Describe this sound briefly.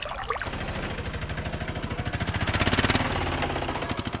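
Water streaming from a small hose and splashing over a plastic toy auto rickshaw for most of the stretch.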